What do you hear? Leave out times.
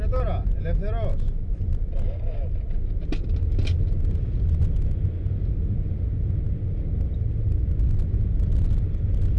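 Cabin noise of a Subaru Forester 2.0XT with a turbocharged flat-four engine, driving on a snowy road. The engine and tyres make a steady, heavy low rumble that swells and eases a little.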